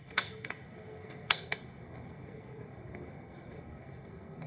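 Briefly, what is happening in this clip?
Metal F-style bar clamp clacking as it is handled and fitted.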